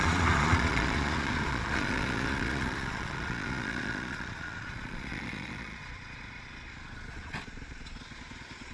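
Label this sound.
dirt bike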